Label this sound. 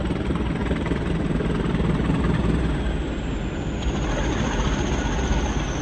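engine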